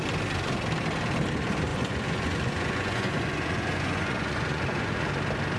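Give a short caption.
Vehicle engine running with steady road noise, heard from inside the cab while driving on a dirt road.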